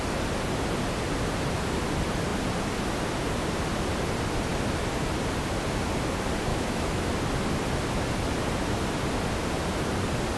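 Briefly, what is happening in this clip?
A steady, even rushing hiss that spreads across low and high pitches alike, with no changes in level and no distinct events.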